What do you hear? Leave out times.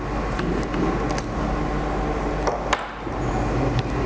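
Handling noise on a handheld microphone: several sharp knocks and clicks.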